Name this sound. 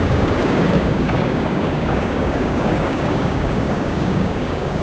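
ocean waves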